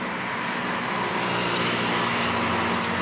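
Road traffic: a motor vehicle's engine hum growing louder as it approaches during the second half. Two brief, faint bird chirps sound over it.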